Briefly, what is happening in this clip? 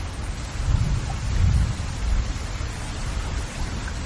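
Steady rain falling.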